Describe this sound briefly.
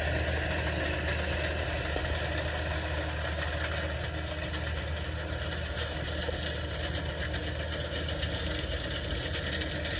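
John Deere tractor's diesel engine running steadily under load as it pulls a roller/crimper through a cereal rye cover crop.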